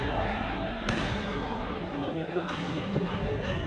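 Badminton rackets striking a shuttlecock: a few sharp hits, one or two seconds apart, over the chatter of many players echoing in a large gym hall.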